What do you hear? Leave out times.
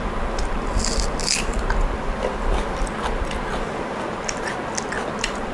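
A person chewing and biting rumali roti close to a lapel microphone: many small, sharp mouth clicks and a few crunchy bites.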